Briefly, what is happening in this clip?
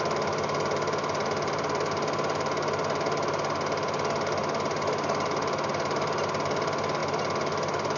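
Cine film projector running: a steady, unchanging mechanical clatter from the film transport.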